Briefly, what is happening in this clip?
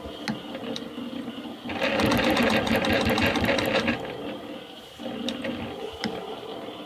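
Longarm quilting machine stitching at speed along a ruler.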